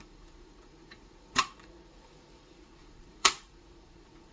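Two short, sharp clicks of hard objects being handled, a little under two seconds apart, over quiet room tone.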